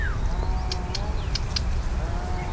wetlands near Bargedzino village - wetlands ambience
ambience at the wetlands and peatbogs near Bargedzino village. (roland r-07)